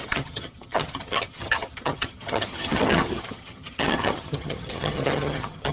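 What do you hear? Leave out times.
Rock being chipped and scraped away by hand from a fire-weakened cave wall: irregular sharp knocks and scrapes, with crumbling and the rattle of broken rock falling.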